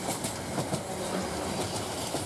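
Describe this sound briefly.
Container freight train wagons rolling past close by, their wheels clicking over the rail joints.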